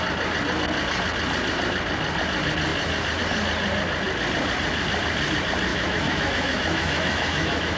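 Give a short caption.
Street traffic.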